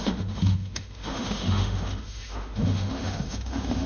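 Thread-sealing-taped pipe fitting being screwed by hand into a water booster pump's outlet: irregular rubbing and scraping with a few light clicks.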